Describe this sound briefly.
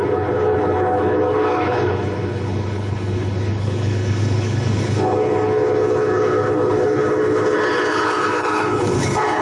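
Amtrak P32AC-DM diesel locomotive's air horn sounding the grade-crossing signal: two long blasts, a short one and a last blast.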